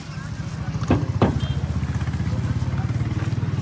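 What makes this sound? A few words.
vehicle engine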